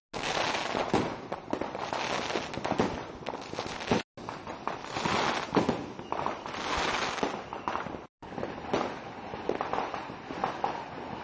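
Fireworks going off: a ground fountain spraying sparks with a steady hissing crackle, thick with sharp firecracker pops. The sound cuts out to silence briefly three times.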